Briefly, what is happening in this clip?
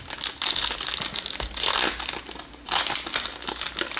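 Silver foil wrapper of a trading-card pack being torn open and crinkled in the hands, a quick, uneven run of crackles and rips.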